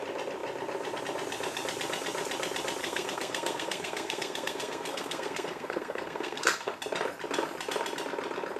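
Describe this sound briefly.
Several electric fans running together: a steady motor hum with the whir of spinning blades. A couple of sharp clicks and a few low thuds break in along the way.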